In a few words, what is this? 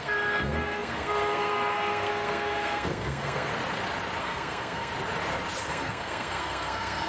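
air horn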